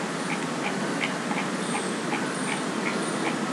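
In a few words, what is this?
ticking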